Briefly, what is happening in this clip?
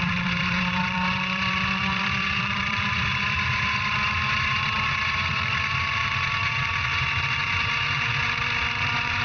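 IAME Leopard 125cc two-stroke kart engine heard onboard, high-revving.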